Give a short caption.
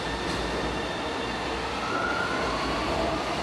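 São Paulo Metro Line 2 train moving through the station: a continuous rumble of wheels and running gear.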